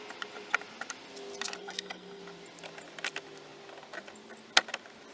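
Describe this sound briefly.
Plastic push-pin clips on an engine-bay cover being pried loose with a trim-clip removal tool: a scatter of sharp clicks and snaps.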